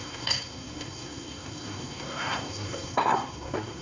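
Egg and cabbage frying in a hot pan with a steady sizzle, while a spatula stirs and scrapes through the mixture. The spatula knocks against the pan twice, lightly about half a second in and louder just after three seconds.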